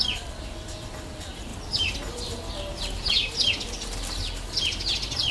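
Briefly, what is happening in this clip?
Small birds chirping repeatedly in short notes.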